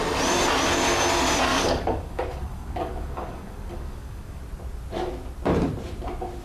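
Power drill with a larger bit boring out a hole in an ABS plastic box, running for about two and a half seconds with a high motor whine that winds down as it stops. Several light clicks and knocks follow.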